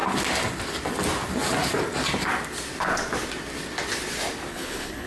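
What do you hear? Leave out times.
Lunch-box containers being set down into a paper shopping bag.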